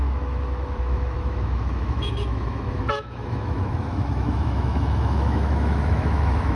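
Small yellow diesel locomotive running past with flat wagons: a steady engine drone over a low rumble, with one short horn toot about two and a half seconds in.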